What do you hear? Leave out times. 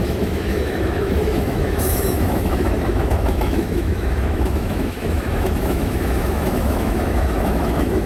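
Freight cars (tank cars and covered hoppers) rolling past steadily, their steel wheels running over the rails.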